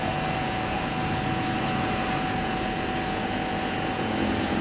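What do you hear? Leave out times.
Boeing 787 airliner's jet engines on final approach.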